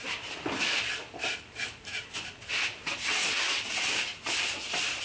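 A brush laying wood stain onto bare pine boards: a run of irregular, scratchy swishing strokes of the bristles on the wood, about one or two a second, some longer and louder than others.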